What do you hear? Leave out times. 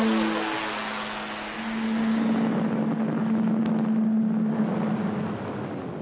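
Electric motor and propeller of a Parkzone Corsair RC model plane in flight: a steady high motor whine and a propeller hum over air rushing past.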